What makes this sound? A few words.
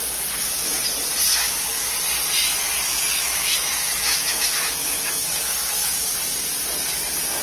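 hiss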